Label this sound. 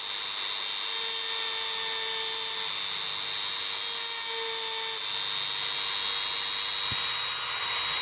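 rotary tool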